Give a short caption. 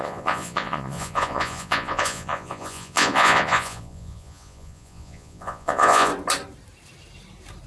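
Hand ratchet clicking in short runs as a small bolt is tightened down into a chrome instrument housing, with scattered metallic clinks from handling the tool and parts.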